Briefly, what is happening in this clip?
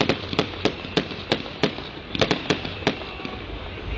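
Fireworks display.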